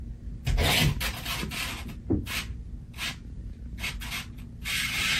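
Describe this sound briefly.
A puppy's paws scratching and rubbing at a mirror and the skirting board below it: a string of short, faint scratches.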